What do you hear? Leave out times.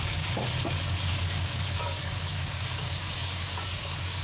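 Dry pasta tipped from a bowl into a pot of water, a brief rattle and splash, over a steady low hum with a few clicks.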